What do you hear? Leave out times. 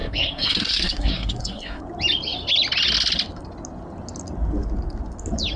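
Wild birds chirping and calling, many short high calls overlapping.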